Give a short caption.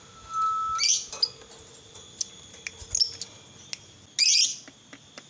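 Lovebird calling: a long, fast rattling trill.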